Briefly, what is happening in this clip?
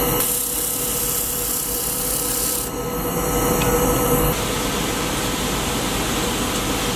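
Handheld laser welder working carbon steel plate: a steady hiss and crackle with a constant hum underneath. The noise changes character abruptly several times.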